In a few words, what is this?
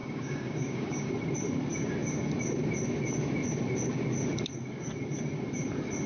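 insect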